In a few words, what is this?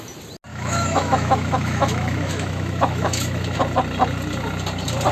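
chicken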